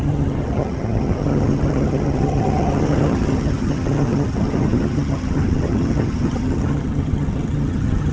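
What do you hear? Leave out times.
Motorcycle riding at road speed: wind buffeting the bike-mounted camera's microphone over the steady drone of the motorcycle's engine.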